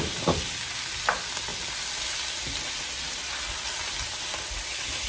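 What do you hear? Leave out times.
Pork pieces sizzling as they brown in hot coconut oil in a cast-iron skillet, a steady frying hiss, stirred now and then with a spatula.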